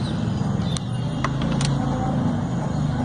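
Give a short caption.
Steady low engine rumble, with a few faint light clicks as the metal engine-oil dipstick is slid back into its tube.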